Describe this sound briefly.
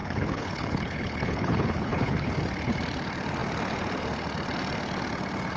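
A boat's engine running steadily while the boat is underway: a constant low hum with a faint steady whine above it.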